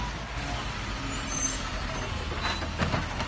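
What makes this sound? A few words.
garbage truck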